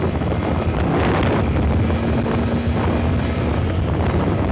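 Wind buffeting the microphone of a moving motorbike, with the bike's engine running as a steady low rumble underneath. There is a brief louder rush about a second in.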